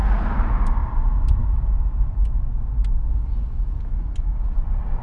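Car cabin noise while driving: a steady low road and engine rumble, with a few light clicks.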